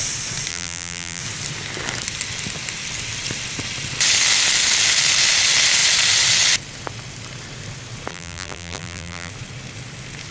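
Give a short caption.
Sausages sizzling in a wide pan over a campfire, with scattered crackles from the fire.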